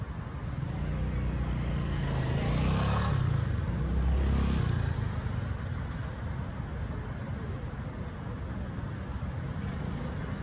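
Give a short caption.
Steady city road traffic rumble.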